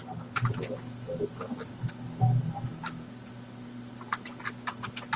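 Computer keyboard keys clicking in irregular keystrokes as a command is typed, with several in quick succession near the end. A faint low hum runs underneath.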